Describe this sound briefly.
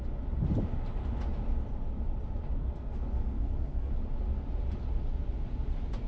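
Cabin sound of a VDL city bus under way.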